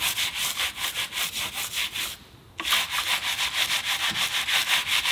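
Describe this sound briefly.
Bristle wheel brush scrubbing inside a foam-covered alloy wheel in quick, even back-and-forth strokes, a soapy rubbing sound.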